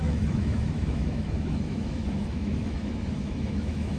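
Heritage passenger train heard from inside a carriage while running along the track: a steady low rumble of wheels and running gear at an even level.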